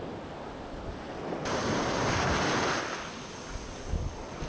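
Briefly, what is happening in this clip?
Small Gulf surf breaking and washing up a sandy beach.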